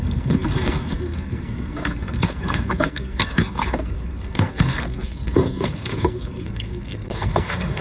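A bunch of keys on a keyring jangling and clinking as one key is dragged along the packing tape of a cardboard box to slit it open, with scraping on tape and cardboard. The clinks come irregularly.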